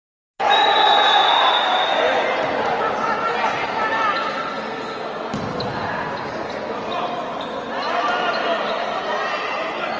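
Live sound of an indoor futsal game in an echoing gymnasium: shouting voices from players and spectators, with the ball thudding as it is kicked and bounces on the court. The sound cuts in abruptly about half a second in.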